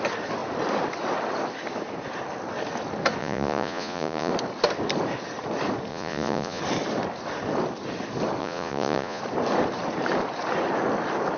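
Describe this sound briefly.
Mongoose Tyax mountain bike rolling along a dirt forest trail, picked up by an SJCAM action camera: a steady, uneven rumble of tyres on dirt with rattles as the bike goes over bumps.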